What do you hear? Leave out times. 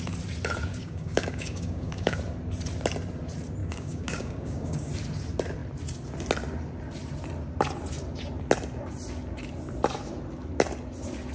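Pickleball being played.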